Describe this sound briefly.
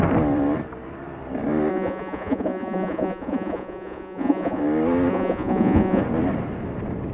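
Enduro dirt bike engine being ridden hard on a trail, its note rising and falling over and over as the throttle is opened and shut.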